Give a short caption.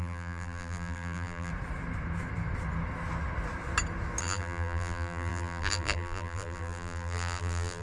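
Hand tools and a cordless power ratchet working on bolts under a car: scattered metal clanks and scraping.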